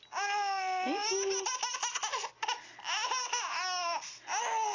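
Baby laughing hard: a long high-pitched squeal about half a second in, then runs of short choppy laughs, and another long squeal near the end.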